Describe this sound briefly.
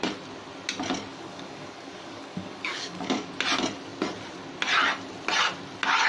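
Metal spoon scraping and stirring cooked rice khichdi in a frying pan, in a series of short rasping strokes.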